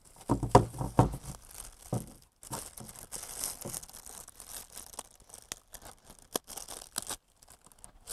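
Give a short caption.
Plastic bag and paper packaging crinkling and rustling as a rifle scope is unwrapped by hand.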